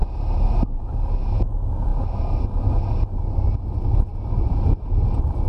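Piston engine and propeller of a single-engine light aircraft running while it taxis, heard from inside the cockpit as a loud, low, uneven rumble.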